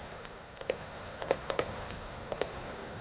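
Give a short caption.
About twenty sharp clicks at an uneven pace, some in quick pairs, from the pointer buttons of a laptop being clicked.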